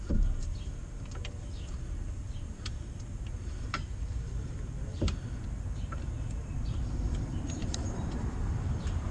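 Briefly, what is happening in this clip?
Scattered metallic clicks and knocks from a brake caliper being handled and worked on the front hub.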